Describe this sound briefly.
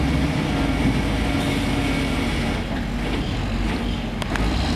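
Heavy diesel engines of oilfield winch trucks running under load, rising and falling in pitch as they work.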